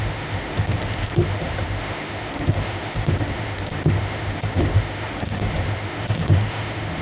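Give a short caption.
Plastic building bricks clicking as they are handled and pressed together during assembly.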